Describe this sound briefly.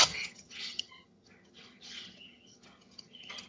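Plastic wrapping and tape crinkling and crackling as they are pulled off a small plastic toy treasure chest.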